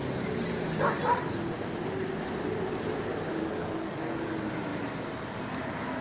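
Busy city street ambience: steady traffic on the avenue alongside the voices of passers-by on a crowded sidewalk. Two short sharp calls stand out about half a second in.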